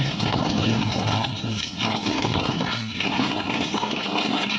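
Tap water running steadily into a stainless steel bowl of raw chicken pieces, splashing over the meat as hands rub and turn it to wash it.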